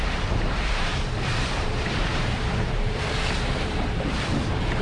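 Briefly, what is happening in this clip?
Wind buffeting the microphone and choppy water splashing and rushing past the hull of a Stabicraft 2050 Supercab aluminium boat on a slow cruise, with a steady outboard motor hum underneath.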